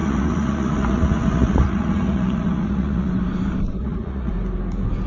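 Steady low rumble of a vehicle's engine and tyres, heard from inside the cabin while driving slowly; the higher hiss thins out about three and a half seconds in.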